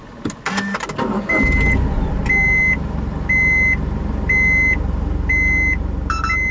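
Honda S660's turbocharged three-cylinder engine starting about one and a half seconds in after a couple of clicks, then idling with a low, steady hum. Over it a seatbelt-reminder chime beeps six times, about once a second.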